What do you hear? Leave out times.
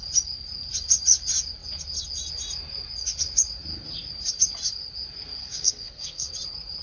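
A steady, high-pitched insect trill, with many short high chirps coming in quick clusters over it.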